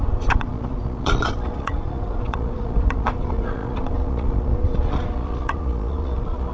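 Irregular metallic clicks and clinks of hand tools being handled, over a steady low hum.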